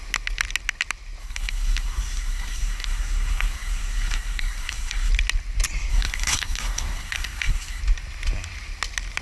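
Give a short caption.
Wind buffeting the microphone and water rushing alongside a boat in rough seas, a steady low rumble.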